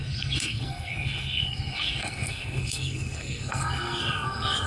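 Birds chirping in short, repeated calls over a steady low hum of outdoor background noise, with a few sharp clicks, the loudest about half a second in.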